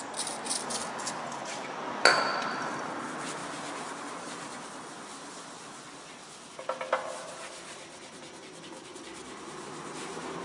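A few short hissing spurts from an aerosol degreaser can, then a sharp knock with a brief ring about two seconds in. After that comes a steady rubbing of a microfibre cloth wiping the painted motorcycle fuel tank, with a couple of small knocks around six and a half seconds in.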